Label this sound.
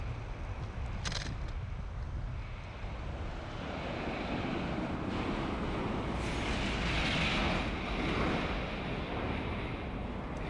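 wind noise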